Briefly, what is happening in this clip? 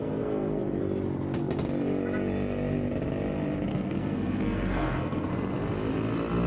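Motorcycle and motorcycle-tricycle engines running past on the street, their pitch rising and falling as they go by.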